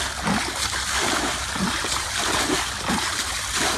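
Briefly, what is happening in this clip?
Wet feathers being plucked from a scalded chicken in a metal basin of water.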